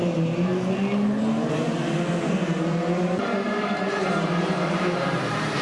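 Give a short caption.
Historic rally car engines revving hard, the pitch climbing and dropping again and again through gear changes and corners, with some tyre squeal.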